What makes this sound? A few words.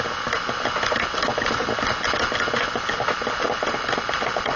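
machine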